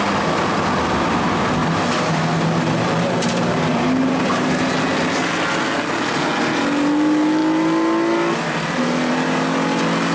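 Race car's engine heard from inside the cabin at full throttle, its pitch climbing steadily and then dropping suddenly about eight seconds in as it shifts up, over steady road and wind noise.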